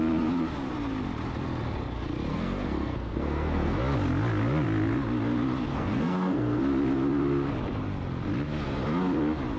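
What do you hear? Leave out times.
Honda CRF450 motocross bike's single-cylinder four-stroke engine at race pace, revving up and dropping off again and again as the rider accelerates, shifts and shuts off for corners.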